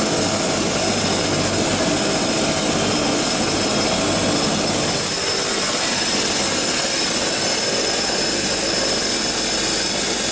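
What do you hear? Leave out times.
De Havilland Canada DHC-6-300 Twin Otter's Pratt & Whitney PT6A turboprop engines running steadily with a high turbine whine, heard from inside the cabin.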